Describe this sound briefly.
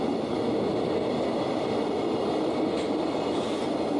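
Container freight train of flat wagons running past at speed: a steady, loud rumble and rattle of wagon wheels clattering over the rail joints.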